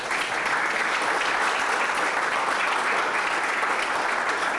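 Audience applauding, building quickly at the start and then holding steady.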